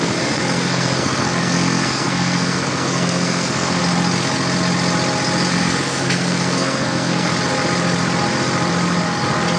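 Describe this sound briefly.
Farm tractor's diesel engine running steadily while the tractor drives along, its hum carrying a regular, even beat.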